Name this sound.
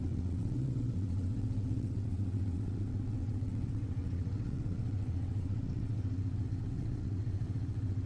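motorcycle engine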